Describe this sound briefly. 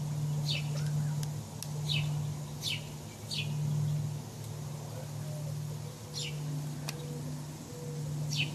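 Birds chirping.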